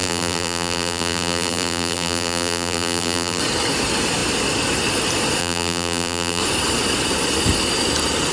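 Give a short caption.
Pot of noodles at a rolling boil on a gas stove: a steady low rumble of the burner flame and bubbling water.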